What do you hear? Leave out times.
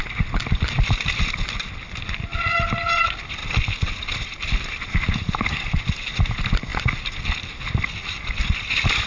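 Mountain bike rattling and knocking over loose rock on a fast descent, with wind rushing over the camera.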